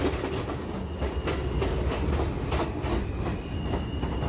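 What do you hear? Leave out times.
R160 subway car running on elevated track, heard at the car's end door: rapid clicks of the wheels over rail joints over a steady rumble. The clicks thin out and the level eases as the train slows near a station.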